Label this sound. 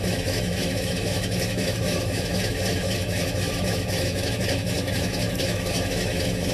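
car engine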